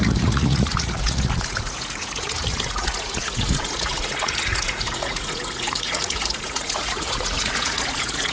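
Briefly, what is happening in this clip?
Spring water pouring steadily out of a plastic pipe into a shallow stone-edged pool, a continuous splashing trickle.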